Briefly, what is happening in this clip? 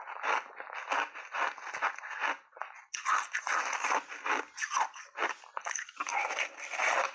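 A person biting and chewing refrozen ice chunks.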